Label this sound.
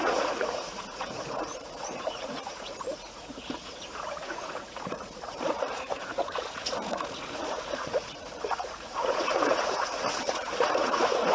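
water splashing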